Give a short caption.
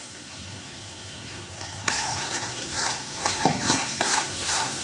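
A flat metal spatula scraping and stirring a thick, sizzling spice masala around an iron kadhai. The masala has had a splash of water added so it won't stick. The stirring comes in three spells.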